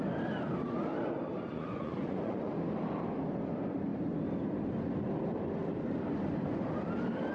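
Nemesis inverted steel roller coaster train running along its track: a loud, steady rumble, with a wavering whine rising and falling over it about half a second in and again near the end.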